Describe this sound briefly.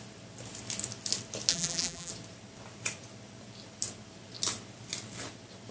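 Crisp lettuce leaf being torn apart by hand.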